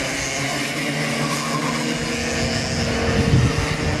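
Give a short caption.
Several 125 cc two-stroke KF racing kart engines buzzing at high revs as a pack of karts races through the corners.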